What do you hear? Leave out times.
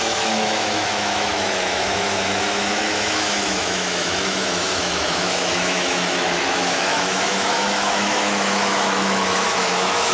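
Turbo-diesel engine of a John Deere pulling tractor running hard at full power under load as it drags a weight-transfer sled, loud and steady throughout.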